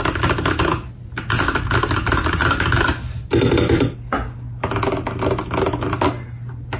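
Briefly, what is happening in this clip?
Typing on a mechanical keyboard fitted with matcha-themed keycaps: quick runs of key clacks broken by short pauses.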